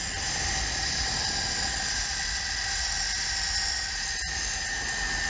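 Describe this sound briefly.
Zipline trolley's pulley wheels running along the steel cable at speed: a steady high whine with several tones that drift slowly in pitch, over wind rushing on the microphone.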